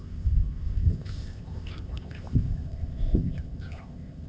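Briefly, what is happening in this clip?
Small fishing boat on the water: a steady low rumble with water sloshing, broken by a few sharp knocks on the hull or deck.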